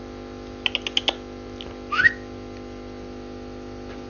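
A quick run of about five sharp clicks, then a short rising whistle about two seconds in, a recall whistle calling a barn owl to the glove, over a steady electrical hum.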